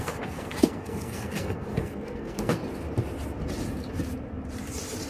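Cardboard box flaps being pulled open and the packed contents handled: rustling and scraping of cardboard, with a couple of small knocks.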